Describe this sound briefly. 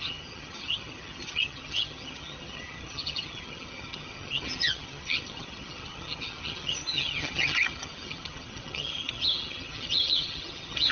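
House finches at the nest.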